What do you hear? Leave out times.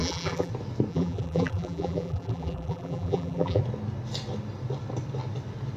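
Close-miked biting and chewing of soft bread, with irregular wet mouth clicks and smacks, over a steady low hum.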